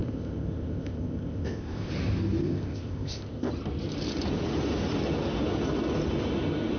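Kazan Metro train heard from inside the car, running slowly and braking as it pulls into a station: a steady low rumble with one sharp click a little past the middle.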